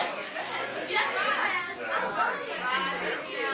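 Several voices talking over one another, children among them, with no single clear speaker.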